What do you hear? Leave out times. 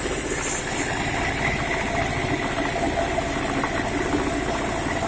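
Engine-driven feed mill running steadily, grinding dried corn kernels into chicken feed.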